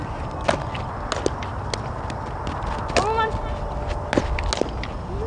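Sharp smacks of a softball during throwing and fielding drills: one about a second in and a louder one past the four-second mark, with fainter clicks between. Two short shouted calls from players, one around three seconds and one near the end.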